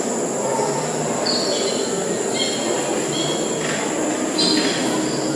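Short high chirping tones, several of them stepping down in pitch in twos and threes, over a steady high whine and a low murmuring hiss.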